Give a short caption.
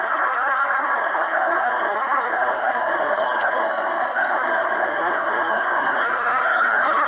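Muffled, steady roar of a large formation of RAF Typhoon fighter jets passing overhead.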